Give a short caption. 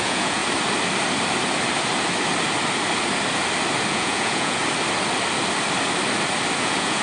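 Honey Run Waterfall, a small cascade, falling over stepped rock ledges and splashing into a shallow pool: a steady, unbroken rush of water.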